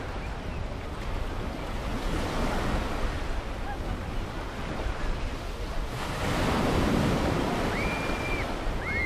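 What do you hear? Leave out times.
Ocean waves washing onto a beach in a steady surf wash.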